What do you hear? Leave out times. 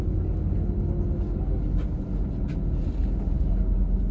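LiAZ 5292.67 city bus with its Weichai WP7NG280E51 natural-gas engine running on the move, heard from inside: a steady low rumble of engine and road noise.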